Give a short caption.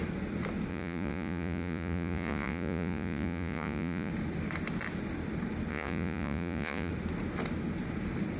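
A steady low hum with a few scattered light clicks.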